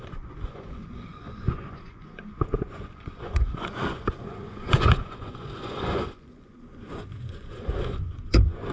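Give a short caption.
Rustling and scraping handling noise from clothing and gloved hands close to the microphone.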